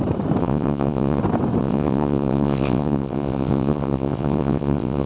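Wind buffeting the microphone of a moving motorcycle, with a steady rumble of road and engine noise underneath. A brief hiss about halfway through.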